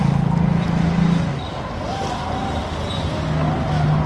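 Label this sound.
peanuts pouring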